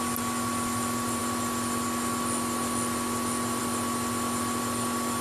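Steady electrical hum over faint hiss, with one short click about half a second in.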